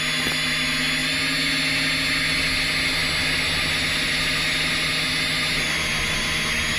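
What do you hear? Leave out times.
10-inch FPV quadcopter: a steady hum and whine while it sits on the ground.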